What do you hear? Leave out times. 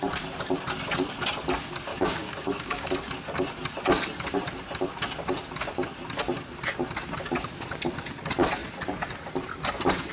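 Several antique stationary gas engines running at once.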